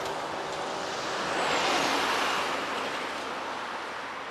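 Road traffic: a vehicle drives past, the noise swelling about two seconds in, then the sound fades down.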